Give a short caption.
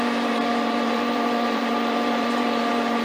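A few metallic knocks at the lathe chuck.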